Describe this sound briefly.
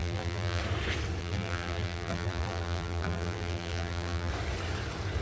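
Boneless chicken pieces and green chillies frying in hot oil in a karahi, a steady sizzle, stirred with a wooden spatula that scrapes and clicks against the pan.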